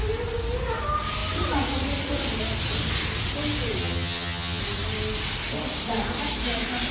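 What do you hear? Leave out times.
Rhythmic back-and-forth rubbing strokes of hand sanding.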